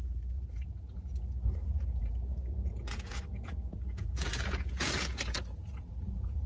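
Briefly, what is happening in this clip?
Eating a breakfast sandwich.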